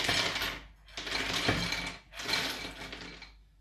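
Soya chunks tipped from a glass bowl into a ceramic bowl in three pours, a clattering rush each time, fading out near the end.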